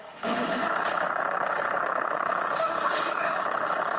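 A long, loud fart noise with a rasping, buzzing texture. It starts suddenly about half a second in and runs on steadily without a break.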